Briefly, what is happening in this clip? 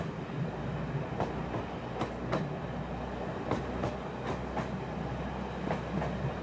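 British Rail Class 144 Pacer diesel multiple unit running on the rails, with many sharp clicks from wheels over the track.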